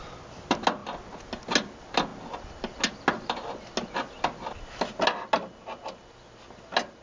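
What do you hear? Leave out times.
Irregular metal clicks and taps of a wrench working brass flare nuts, as copper refrigerant lines are tightened onto the service valves of a Pioneer mini-split outdoor unit.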